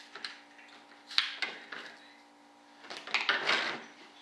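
A small hand tool prying and scraping modelling clay away from a part set in a clay parting board: several sharp clicks and knocks in the first second and a half, then a stretch of scraping about three seconds in.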